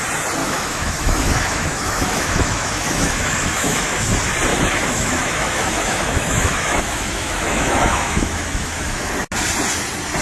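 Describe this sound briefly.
High-pressure washer jet spraying water onto a truck's cargo body panels and wheels.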